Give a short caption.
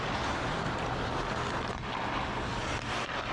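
Ice skate blades gliding and scraping on rink ice: a steady hiss with scattered sharp clicks, over a steady low hum.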